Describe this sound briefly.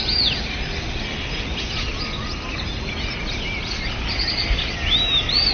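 Birdsong over a steady outdoor background.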